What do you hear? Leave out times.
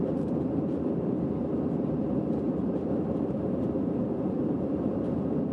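Airbus A320 cabin noise in the climb after takeoff: the jet engines and the rush of air over the fuselage make a steady, low, unbroken noise, heard from a window seat over the wing.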